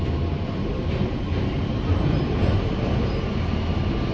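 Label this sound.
subway train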